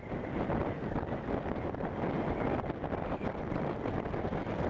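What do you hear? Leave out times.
Yamaha Wildstar V-twin cruiser running steadily at road speed, with heavy wind buffeting on the handlebar-mounted microphone.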